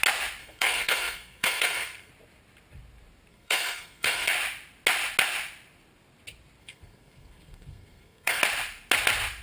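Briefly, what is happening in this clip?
Pistol shots in a practical-shooting course of fire.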